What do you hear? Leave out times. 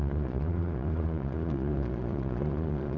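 Car engine pulling away and accelerating.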